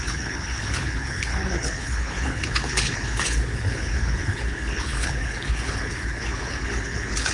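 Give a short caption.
Outdoor ambience.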